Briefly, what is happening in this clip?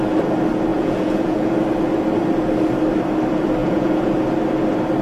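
Steady hum and hiss of room noise with a constant low tone, unchanging throughout.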